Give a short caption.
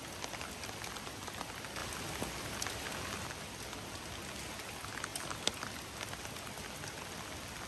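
Heavy downpour: a steady hiss of rain, with many sharp individual drops striking close by.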